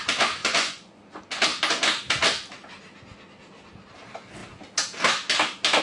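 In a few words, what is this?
dog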